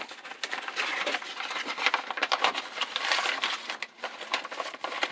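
Rustling and crinkling of a deflated inflatable life-vest bladder and its nylon cover, handled and folded by hand.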